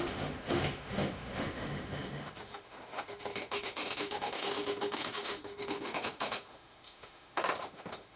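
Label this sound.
utility knife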